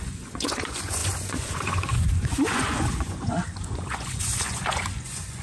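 Irregular splashes and squelching steps in the shallow water and mud of a wet rice paddy, with a brief low vocal sound about two and a half seconds in.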